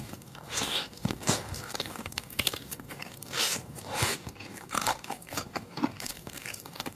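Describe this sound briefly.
Close-miked eating: a person bites and chews food held in the hand, giving many short, sharp mouth clicks and smacks.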